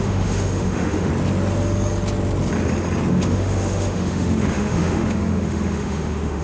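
Boat engine running steadily as a low, even hum, with wind rushing over the microphone and water washing past the hull; a few light clicks from the deck gear partway through.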